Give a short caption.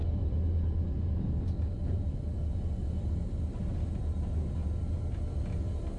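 Diesel locomotive heard from inside its cab while running: a steady, deep rumble of engine and rolling train, with a few brief clicks.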